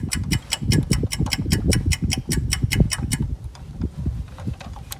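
Gear handling while a rifle magnifier is refitted on its quick-release mount: rustling and small low knocks. Over it runs a rapid, even ticking, about five ticks a second, which stops about three and a half seconds in.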